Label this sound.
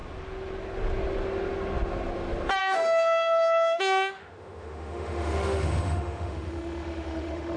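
diesel locomotive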